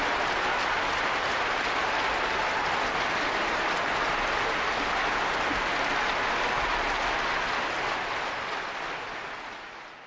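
A steady rushing noise, like applause, rain or surf, that fades out over the last two seconds or so.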